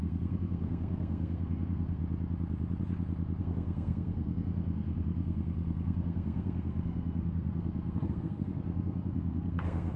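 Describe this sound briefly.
2020 Honda Rebel 500's 471 cc parallel-twin engine running through an aftermarket full-system exhaust while the bike is ridden at a steady cruise.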